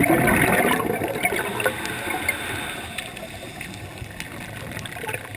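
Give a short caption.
A scuba diver breathing through a regulator underwater.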